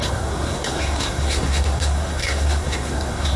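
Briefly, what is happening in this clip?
Lightweight chipboard, scored into lines, being rolled and flexed in the hands into a cone.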